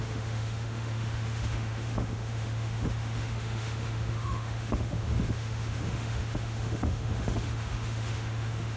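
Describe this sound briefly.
Motorboat engine running steadily at towing speed, a constant low drone under the rush of wind and wake. Wind buffets the microphone, with frequent short gusts.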